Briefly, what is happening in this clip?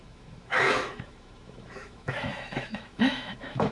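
Domestic cat vocalizing.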